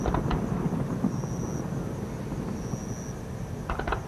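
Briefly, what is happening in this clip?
Aerial fireworks: low rumbling booms and echoes.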